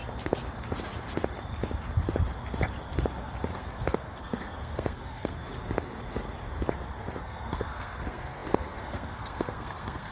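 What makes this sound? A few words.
footsteps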